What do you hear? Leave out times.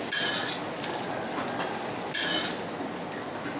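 Food sizzling steadily in a pan.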